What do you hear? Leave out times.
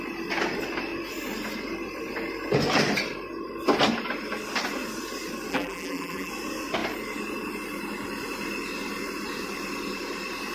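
Terex TLB 740S backhoe loader's diesel engine running steadily as the backhoe digs, with a few sharp clanks and knocks from the bucket and rubble.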